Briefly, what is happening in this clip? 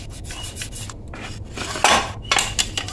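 Brush scrubbing thinner-softened paint off a Yamaha RX-King's aluminium engine case in quick scratchy strokes, with light clinks of the metal parts being handled.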